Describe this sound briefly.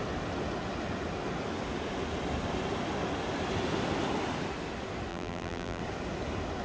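Ocean surf breaking and washing up on a sandy beach.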